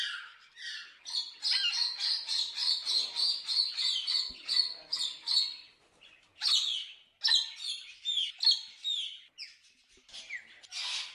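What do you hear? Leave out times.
Blue-and-yellow macaws calling: a stream of short chirps and squawks.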